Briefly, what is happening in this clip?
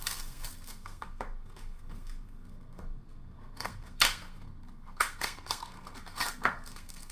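Hockey card pack wrappers being torn open and crinkled by hand, with irregular crackles and short rips throughout.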